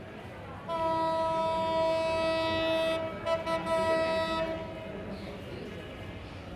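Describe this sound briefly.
Horn of the approaching Ekota Express locomotive sounding repeatedly.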